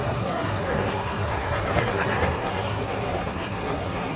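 O gauge model trains rolling past close by on the layout, a steady running noise of wheels on the track and motors, swelling slightly about two seconds in.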